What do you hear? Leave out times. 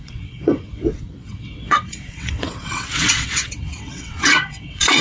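Scattered light clicks and knocks of a steel cleaver with a brass handle being handled and laid down on a concrete floor.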